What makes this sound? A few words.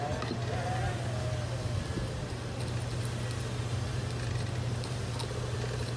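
motor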